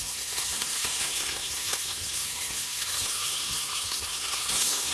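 Raw chicken pieces sizzling and crackling in overheated oil in a stainless steel pot, a steady hiss with many small pops. The oil is too hot, so it spatters hard.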